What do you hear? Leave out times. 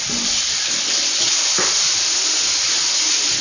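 Kitchen tap running steadily, an even rush of water that starts abruptly.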